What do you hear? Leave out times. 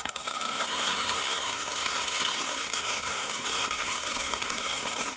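Flux-core wire-feed (MIG) welder arc crackling steadily as a bead is run on steel.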